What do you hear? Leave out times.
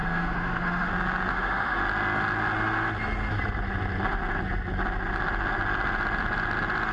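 Formula Junior single-seater's engine heard onboard at racing speed, its pitch climbing through the gears with breaks at each upshift.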